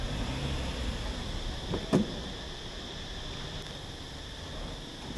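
Car running with a steady low rumble and hiss, a sharp clunk a little over one and a half seconds in, and a couple of fainter clicks later.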